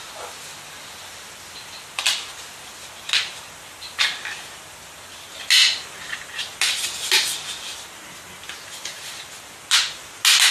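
Plastic back cover of a Nokia Lumia 635 being pressed onto the phone and clipped into place: a series of sharp plastic clicks, the loudest about five and a half seconds in and a quick few near the end as the edges are pressed home.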